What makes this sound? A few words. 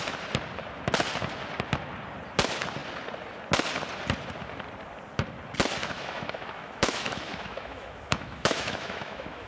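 fireworks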